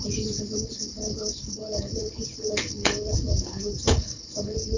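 Insects chirping in a steady, pulsing high trill, with a few sharp knocks about three and four seconds in.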